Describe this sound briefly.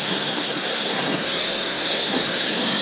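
Loud, steady high-pitched drone of forest insects, unbroken, with faint footsteps of hikers walking on the dirt trail beneath it.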